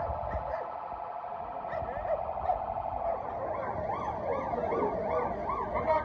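Several police vehicle sirens sounding together over the low rumble of passing trucks. From about halfway through, a fast yelp that rises and falls about three times a second grows loud.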